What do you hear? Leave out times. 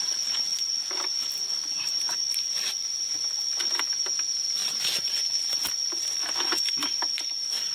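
A steady high-pitched insect drone over forest ambience.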